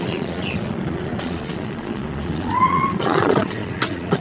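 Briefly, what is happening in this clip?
A spade working wet clay mud in a pit.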